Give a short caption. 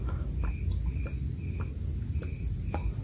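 Motor oil pouring from a plastic jug into an engine's oil filler, with a few faint irregular glugs and ticks.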